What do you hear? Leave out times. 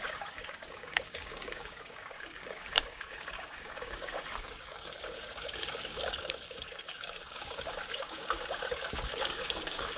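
Baitcasting reel being cranked steadily on a lure retrieve, a fine continuous whirring. A few sharp clicks come through.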